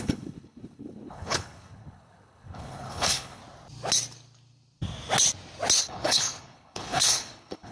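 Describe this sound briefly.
Golf clubs striking balls, one shot after another.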